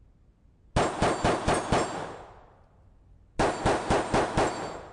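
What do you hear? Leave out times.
Two sharp clicks as a Taurus TX22 .22 LR pistol is reloaded.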